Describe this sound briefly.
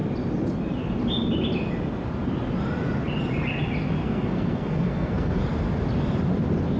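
Park ambience.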